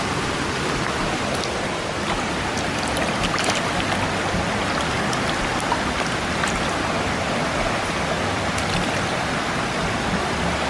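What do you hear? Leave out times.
River water rushing over rocks: a steady hiss of flowing water, with scattered small clicks.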